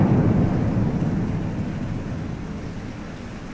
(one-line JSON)
{"title": "Dinant, Belgium - Charlemagne bridge", "date": "2017-09-29 10:25:00", "description": "Recording of the Charlemagne bridge from the inside. Reverb is very huge because of the long metallic caisson, where I walk. A bridge is not filled with concrete, its entierely empty.", "latitude": "50.24", "longitude": "4.92", "altitude": "159", "timezone": "Europe/Brussels"}